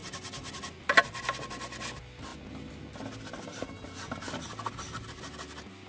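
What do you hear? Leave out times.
Stiff-bristled brush scrubbing a wet plastic radio case in rapid, scratchy strokes.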